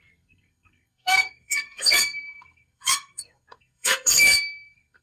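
Blades of a Greenworks push reel mower, turned by hand, scraping past the bed knife in about five short metallic squeaks with a brief ring, snipping a paper test strip. It is the squeak of a dry, freshly tightened reel-to-bed-knife contact, which goes away once mowing wets the blades.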